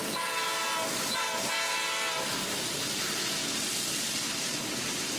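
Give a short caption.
Norfolk Southern diesel freight train approaching and passing close by.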